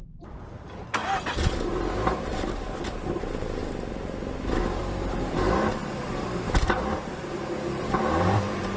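2021 Land Rover Defender's 2.0-litre four-cylinder engine starts about a second in, then idles with several throttle blips, the revs rising and falling. It is heard at the exhaust from under the vehicle.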